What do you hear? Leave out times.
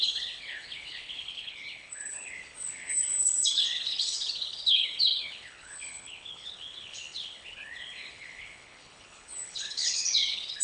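Small songbirds singing.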